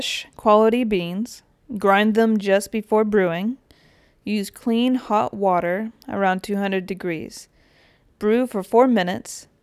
Speech > Solo speech
How to Make the Perfect Cup of Coffee
A quick and easy voiceover guide for brewing the perfect cup of coffee. Perfect for lifestyle content, tutorials, or casual videos. Script: "Start with fresh, quality beans. Grind them just before brewing. Use clean, hot water — around 200 degrees. Brew for 4 minutes. Sip and enjoy perfection."
BrewTips, CoffeeLovers, CoffeeTime, HowTo, LifeSkills, PublicGuide, VoiceOver